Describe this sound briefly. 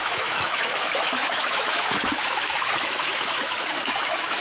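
Shallow rocky forest creek running and trickling over stones: a steady, even rush of water.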